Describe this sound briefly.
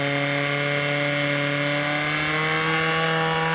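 Portable fire pump's petrol engine running at high revs while pumping water into the attack hoses.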